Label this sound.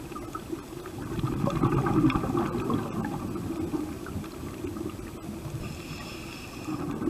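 water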